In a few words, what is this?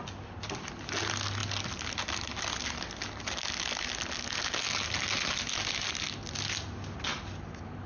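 plastic bag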